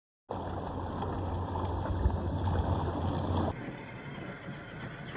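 Electric motor and gear drivetrain of a 1/10-scale RC crawler with a 27T motor running under load as it climbs loose gravel, a steady mechanical sound with a deep low hum. About three and a half seconds in it drops abruptly to a quieter, thinner take of the same running.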